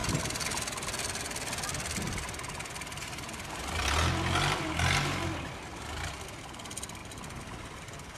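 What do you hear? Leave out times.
Long-tail boat engines on wooden cargo boats running.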